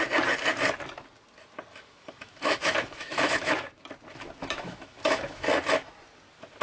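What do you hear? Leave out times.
A multi-tool's small folding saw blade, on a SOG Paratool, cutting into wood.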